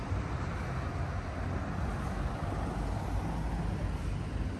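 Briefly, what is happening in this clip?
Street traffic: a steady rumble of engines and tyres.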